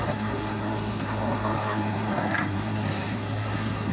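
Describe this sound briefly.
JCB 3DX backhoe loader's diesel engine running steadily at working revs while the hydraulic arm digs.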